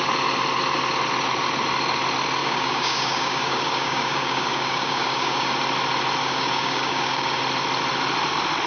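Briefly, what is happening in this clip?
Heavy diesel truck engines running steadily at idle.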